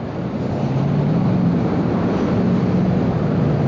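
Highway traffic noise: a steady rush of passing vehicles with a low hum, swelling about a second in.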